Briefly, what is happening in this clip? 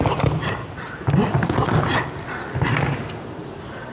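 A show jumper's hooves on the sand footing of an indoor arena, faint, coming in clusters of quick thuds with quieter stretches between as the horse canters and jumps the course.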